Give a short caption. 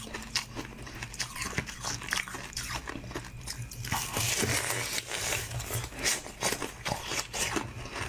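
Ice being bitten and chewed close to the microphone, a dense run of crisp crunches.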